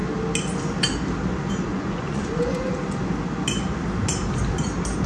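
A metal fork clinking and scraping against a ceramic bowl while eating: a few light clicks about half a second in, then a quicker run of clinks in the second half.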